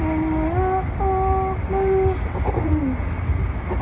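A child's voice humming a wordless tune in held notes, dipping and rising in pitch early on and sliding down about three seconds in. Under it runs a steady low rumble.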